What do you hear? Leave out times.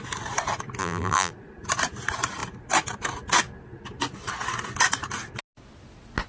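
A craft knife's blade scoring and cutting through aluminium foil stretched over a perforated shaker lid makes quick ticking, crinkling taps. After a short gap with a few sharp clicks, a foam squishy's hard outer coating cracks and crunches in a run of short bursts as it is squeezed and torn apart.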